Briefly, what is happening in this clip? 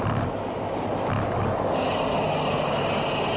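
Steady wind and road noise from riding a road bike on a paved path, with traffic on the highway alongside.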